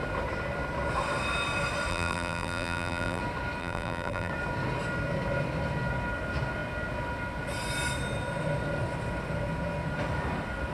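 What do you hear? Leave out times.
Container freight train wagons rolling past on a curve, with a steady, high-pitched wheel squeal over a low rumble.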